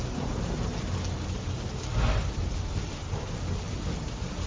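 Heavy rain with low rolling thunder: a steady hiss of rain over a deep rumble that swells briefly about two seconds in.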